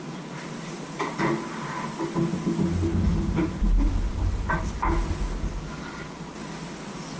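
Scattered knocks and handling clatter as a knife works on a wooden cutting board, with a low rumble of movement through the middle.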